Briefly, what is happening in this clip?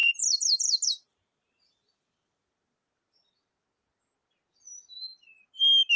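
Brown-chested jungle flycatcher singing.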